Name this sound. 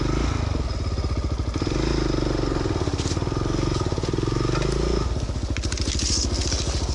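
motorcycle engine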